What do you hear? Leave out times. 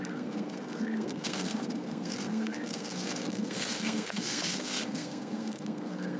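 Utility knife blade cutting and scraping into an old rubber steering rack bushing, a faint run of irregular small scratches and clicks.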